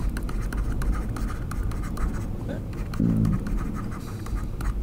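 Stylus scratching and tapping on a drawing tablet while a name is handwritten, a run of light quick strokes and clicks. A man's voice gives a brief murmur about halfway through.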